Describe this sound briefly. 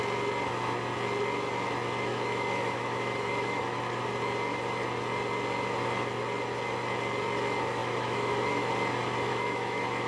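A few light clicks and taps.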